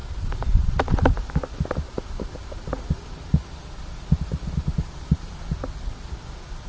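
Irrigation water flowing through a field furrow, trickling and gurgling in irregular small plops and clicks over a steady low rumble, likely wind on the microphone. The plops come thickest in the first couple of seconds.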